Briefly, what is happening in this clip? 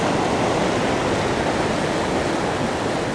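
Surf washing through shallow water.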